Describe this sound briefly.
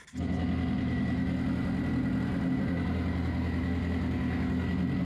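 A car engine running at a steady, unchanging pitch, loud and continuous.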